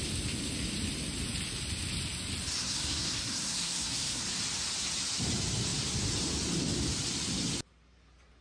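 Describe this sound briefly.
Heavy rain pouring onto pavement in a thunderstorm, with low rolls of thunder swelling several times.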